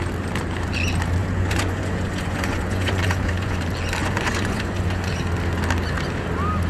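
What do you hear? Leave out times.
Electric scooter motor humming steadily as it rolls along a wooden pier deck, with clicks and rattles as the wheels cross the boards.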